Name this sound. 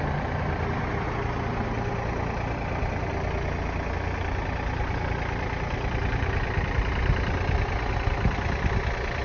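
excavator engine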